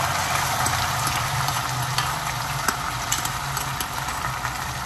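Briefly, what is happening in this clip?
Beaten duck-egg and fish-roe mixture sizzling as it is poured into a hot oiled non-stick pan: a steady frying hiss that slowly fades. A few light clicks of a metal spoon come through the hiss.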